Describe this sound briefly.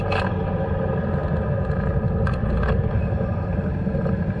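A road vehicle's engine running while it drives, with road noise and frequent short rattling clicks. The engine hum holds steady, stepping down in pitch a few times.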